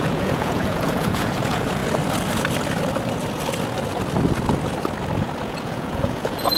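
Steady rushing of wind and lapping water, heard from the deck of a boat on choppy open water.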